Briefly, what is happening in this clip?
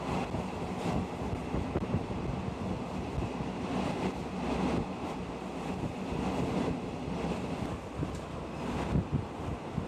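Passenger carriage of a moving Thai ordinary-class train, heard from inside with its windows open. The wheels run on the track in a steady rumble.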